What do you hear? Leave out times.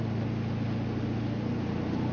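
Ski boat's inboard 350 cubic-inch Chevy V8 accelerating under throttle over the rush of water.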